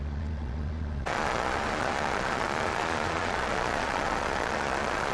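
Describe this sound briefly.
KiHa 40 diesel railcar standing with its engine idling in a low rumble, with a couple of faint clicks.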